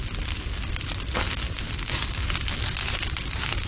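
Brush pile of cut leafy branches burning, crackling and popping with many sharp snaps over a low steady rumble, one louder snap about one and a half seconds in.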